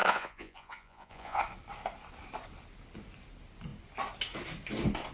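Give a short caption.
Scattered clicks and light taps of small tools and parts being handled and set down on a workbench, in several short clusters.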